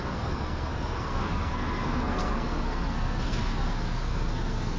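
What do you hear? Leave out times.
City street ambience: a steady low traffic rumble with a faint steady tone over it, and a few scattered light clicks.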